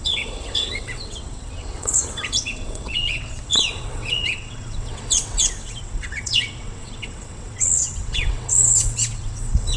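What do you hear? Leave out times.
Birds chirping: many short, high chirps come again and again, over a steady low hum.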